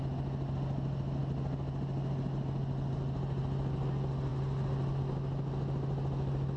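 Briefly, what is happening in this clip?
Helicopter in level flight heard from inside the cabin: a steady drone of engine and rotors with a strong low hum and a fainter higher tone over a constant rush of noise.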